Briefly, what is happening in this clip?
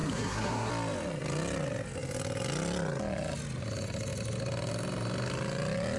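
Side-by-side UTV engine revving up and down over and over under throttle, crawling up rock ledges.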